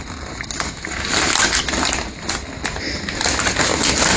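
Crumpled paper wrapping crinkling and rustling in the hands as a wrapped package is unwrapped: a fast run of small crackles, growing denser and louder about three and a half seconds in.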